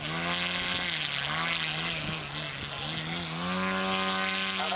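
Model aircraft engine running, its pitch wavering up and down, then rising and holding steady before cutting off suddenly, with an airy hiss over it.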